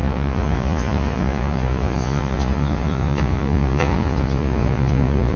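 Steady city street traffic rumble with a few sharp ticks in the middle, and a vehicle engine hum rising slightly near the end.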